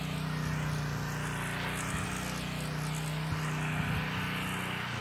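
An engine running at a steady pitch, a low even hum that cuts off abruptly just before the end.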